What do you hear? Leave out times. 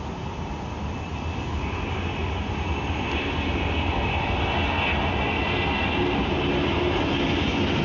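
The three jet engines of a McDonnell Douglas MD-11F freighter at takeoff power through the takeoff roll and initial climb.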